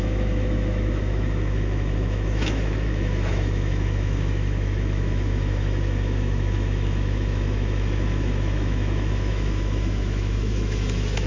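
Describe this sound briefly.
Diesel engine of a New Holland mini excavator running steadily at working speed.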